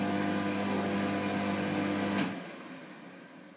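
Wall-mounted electric hand dryer running with a steady motor hum and blowing hiss, then cutting off with a click about two and a half seconds in as the fan winds down. It is running with no hands under its sensor.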